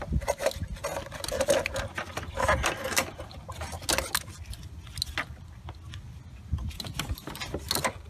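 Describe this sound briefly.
Hose clamp pliers working a spring hose clamp on a radiator hose: scattered sharp metallic clicks and rattles.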